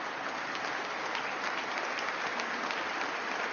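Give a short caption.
A large audience applauding.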